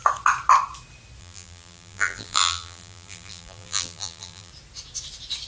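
African grey parrot imitating a dog's sniffing: four quick sniffs in the first second, then two more a couple of seconds in, the second the loudest.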